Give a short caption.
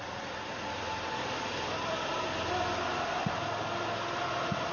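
Ice rink ambience: many voices of players and spectators chattering together.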